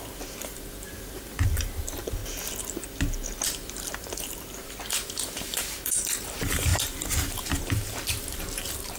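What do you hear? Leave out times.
Close-miked chewing and wet lip-smacking of biryani rice and meat eaten by hand, with irregular sharp mouth clicks. A faint steady hum runs underneath.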